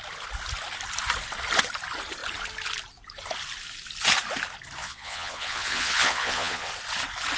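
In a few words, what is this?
water splashing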